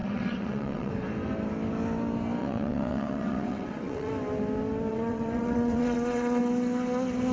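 Touring race car engines held at high revs on the circuit, a steady engine note that climbs slowly, sags briefly about halfway, then climbs again.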